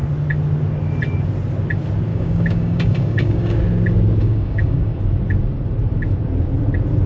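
Low road and tyre rumble inside a Tesla Model X cabin as the car drives, with the turn-signal indicator ticking steadily at about three ticks every two seconds.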